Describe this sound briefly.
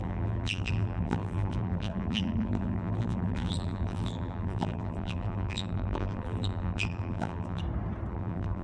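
Tennis rally.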